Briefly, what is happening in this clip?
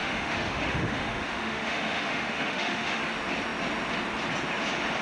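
ÖBB passenger train of red-and-white coaches rolling slowly into the station with a steady rumble, its wheels clicking irregularly over the track.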